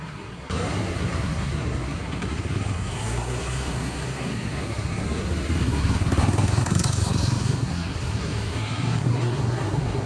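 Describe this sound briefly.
Busy town street ambience: motor scooter and traffic noise passing, with voices in the background.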